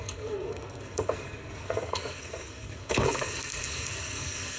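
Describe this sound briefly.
A spatula scraping and clicking against the frying pan as it works under a pancake.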